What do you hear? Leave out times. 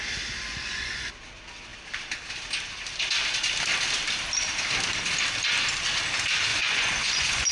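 ReTec bale opener breaking up a bale of refuse-derived fuel, the loosened waste pouring out of its discharge chute in a loud, dense hiss with many small clatters and ticks.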